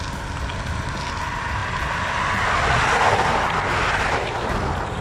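A vehicle passing by: its hiss swells to a peak a little past the middle and then fades, over a steady low rumble.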